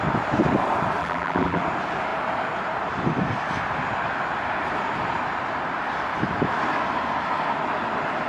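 A freight train's last cars rolling away on the rails: a steady rumble with a few low thumps.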